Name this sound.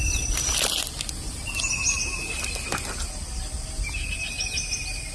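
animal call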